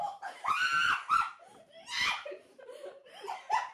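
People laughing loudly and shrieking in a few high-pitched bursts, the loudest about a second in and just after two seconds.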